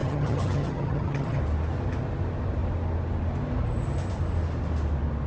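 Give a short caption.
Volvo B7TL double-decker bus's six-cylinder diesel engine running steadily under way, with rattles from the body.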